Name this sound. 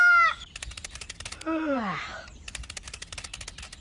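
rooster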